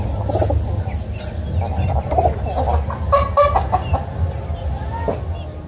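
Domestic chickens clucking, with two sharp, louder squawks about halfway through, over a steady low hum.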